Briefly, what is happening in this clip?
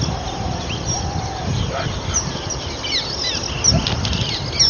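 Outdoor ambience: birds chirping over and over and insects trilling in pulsed bursts, over a low rumbling noise that swells and fades several times.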